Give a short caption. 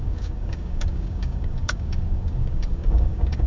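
A car driving, heard from inside the cabin: a steady low engine and road rumble, with a scattering of small sharp clicks and rattles.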